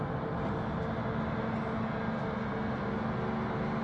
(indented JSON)
{
  "date": "2011-09-06 08:55:00",
  "description": "From Trapani to Favignana Island on the Simone Martini boat.",
  "latitude": "38.01",
  "longitude": "12.51",
  "altitude": "6",
  "timezone": "Europe/Rome"
}